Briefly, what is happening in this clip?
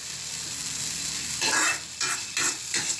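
Sliced white onions sizzling as they are sautéed in a metal wok.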